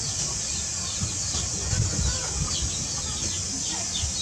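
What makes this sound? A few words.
bird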